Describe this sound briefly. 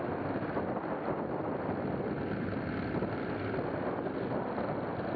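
Rush of wind over the microphone of a motorcycle riding along a road, with the engine running underneath.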